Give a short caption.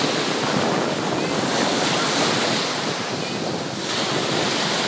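Sea surf.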